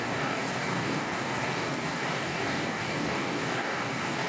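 Steady sizzling of quail eggs frying in oil in a dimpled griddle pan, with faint crackles.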